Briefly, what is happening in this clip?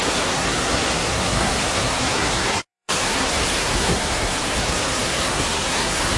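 Waterfall rushing: a steady, loud wash of falling water.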